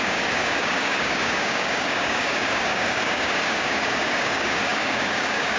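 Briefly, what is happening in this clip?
Heavy rain falling: a dense, steady hiss that holds at the same level throughout.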